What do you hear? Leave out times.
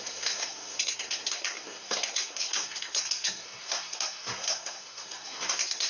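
Glass marbles clattering through a plastic toy marble run: an irregular stream of small sharp clicks and rattles as they roll along the plastic chutes and drop through the track pieces.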